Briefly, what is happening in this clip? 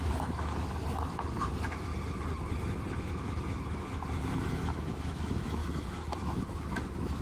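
Footsteps crunching on gravel while wind rumbles on the microphone.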